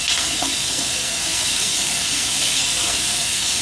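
Carrots, fingerling potatoes and onion sizzling steadily as they fry in a cast iron skillet. One sharp knock, likely the wooden spatula against the pan, comes about a third of a second in.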